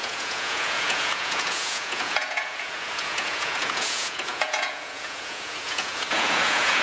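Automatic faucet assembly machine running: a steady mechanical clatter with two short sharp hisses, about one and a half seconds in and again near the middle. Near the end it gives way to a louder, steady din of many assembly machines running together.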